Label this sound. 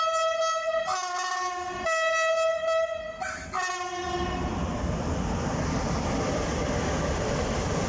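locomotive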